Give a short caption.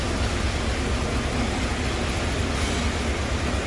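G8 diesel locomotive's engine running as it moves its train off along the platform.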